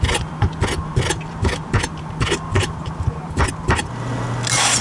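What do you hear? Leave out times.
Kitchen knife chopping bell peppers and button mushrooms on a wooden cutting board: a long series of knocks, at times in quick runs.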